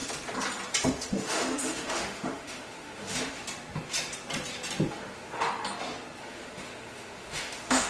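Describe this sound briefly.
Wooden kitchen drawers knocking and rattling under a dog climbing the pulled-out drawers, with the scrabble of claws on the wood, in irregular clusters of sharp knocks and clatters.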